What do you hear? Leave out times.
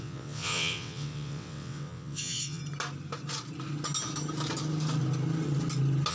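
Small metal screws and parts of a dismantled car gas-kit pressure reducer clinking as they are handled.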